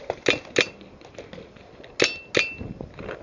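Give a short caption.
Paintball marker firing.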